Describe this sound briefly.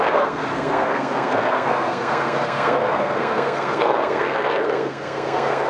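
Eurofighter Typhoon's twin EJ200 turbofan engines running hard through a flying display, a loud, continuous jet noise with sweeping tones that rise and fall as the aircraft moves across the sky.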